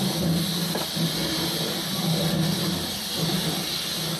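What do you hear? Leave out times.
Steam locomotive hissing steadily, with a low hum that comes and goes. A couple of sharp scrapes or clinks come from a shovel as char is cleared from the open smokebox.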